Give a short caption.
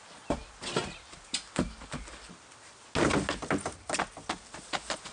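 Knocks, thuds and clatter as things are shifted about by hand while someone rummages through a shed.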